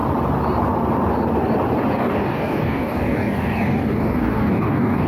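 Steady city street noise: the low rumble of road traffic, with a fluttering low end.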